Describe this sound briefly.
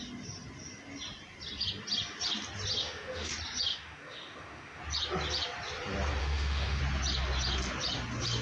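Small songbird chirping outdoors.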